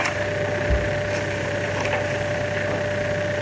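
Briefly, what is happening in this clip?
Plastic Lego bricks being handled and pressed together: faint, scattered small clicks and taps over a steady hum.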